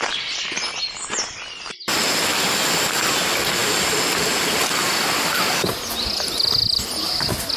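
Footsteps on a dirt path for about two seconds, then an abrupt change to a steady outdoor hiss with a constant high insect buzz. Near the end come a few footfalls and one brief, loud, high trill.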